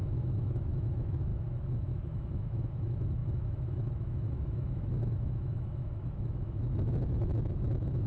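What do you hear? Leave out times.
Steady low rumble picked up by an outdoor webcam's microphone, loud and unchanging throughout, with no distinct calls or events.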